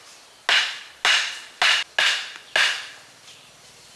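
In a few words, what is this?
chopping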